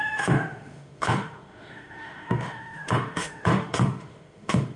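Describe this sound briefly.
Cleaver chopping on a wooden board in uneven, irregular strokes.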